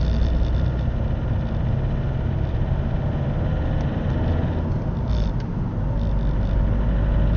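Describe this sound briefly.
Opel 1.7 CDTI (Z17DTJ) four-cylinder turbodiesel heard from inside the cabin while driving, running cold with a harsh tractor-like clatter. The cold-running knock was traced to a faulty Denso injector, cured by replacing it.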